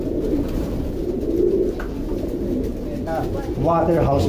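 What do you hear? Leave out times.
A loft full of domestic racing pigeons cooing, a continuous overlapping chorus of low coos.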